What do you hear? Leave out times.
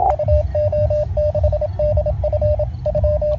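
Amateur radio transceiver on the 80-metre band in CW.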